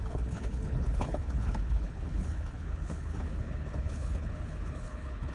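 Land Rover Defender Td5 diesel driving slowly over a rutted, muddy off-road track, heard from inside the cab: a steady low engine and drivetrain rumble with scattered knocks and rattles from the body and suspension over the ruts.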